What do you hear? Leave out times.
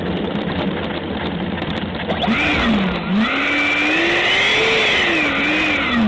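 Electric ducted fan of an HSD Viper 75mm model jet, heard from on board over a steady rushing noise.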